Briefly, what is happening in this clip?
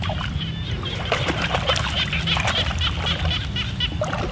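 Shallow water splashing and sloshing in irregular bursts as a person pulls plants up from the muddy bottom and wades through it.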